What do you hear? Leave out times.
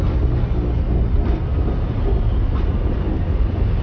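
Electric trains and rail wagons on the move: a steady low rumble with the clatter of wheels and couplings.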